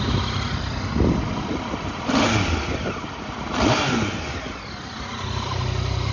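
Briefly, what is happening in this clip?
Yamaha Tracer 900's 847 cc three-cylinder engine idling in neutral, with the throttle blipped several times so the revs rise and fall sharply.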